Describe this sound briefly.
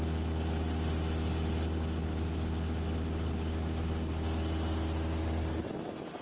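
Single-engine Cessna's piston engine and propeller droning steadily, heard inside the cabin.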